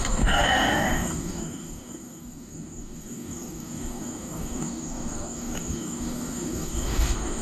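Steady high-pitched insect buzz from the riverbank vegetation. About half a second in there is a brief rustle of hands working damp groundbait and plastic bags, then a few faint handling ticks.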